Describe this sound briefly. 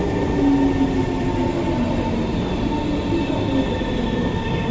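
SMRT C151 train pulling into the station, its traction motors whining in several tones that fall in pitch as it brakes.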